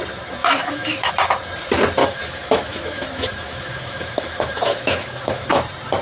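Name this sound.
spoon and pan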